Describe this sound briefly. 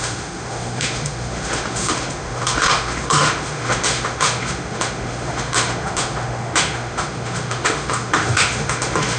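A cat scrabbling about inside a small cardboard box: scattered scratches, rustles and clicks of claws on cardboard.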